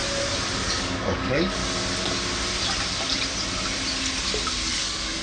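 Liquid seaweed extract being poured from a small bottle into a bucket of water mixed with pesticide, a thin stream running into the water.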